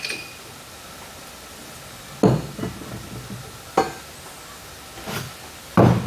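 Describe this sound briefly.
Metal gearbox parts and a holding fixture being handled and set down on a wooden workbench: a dozen or so separate knocks and clinks at irregular intervals, a few with a short metallic ring.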